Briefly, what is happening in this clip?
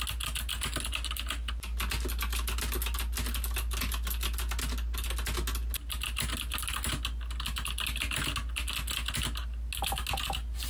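Fast typing on an AZIO IZO mechanical keyboard with round typewriter-style keycaps: a dense, continuous run of key clicks.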